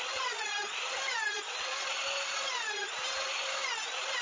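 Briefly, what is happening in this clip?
A jigsaw cuts MDF in several short bursts, stopping and starting. After a pause of near silence, a compact trim router runs steadily while it rounds over the edges of the MDF bracing.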